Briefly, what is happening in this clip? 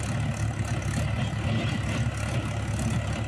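Mahindra 475 DI tractor's four-cylinder diesel engine running steadily under load while its Shaktiman rotavator churns the ground.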